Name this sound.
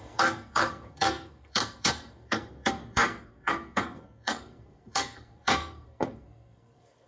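hammer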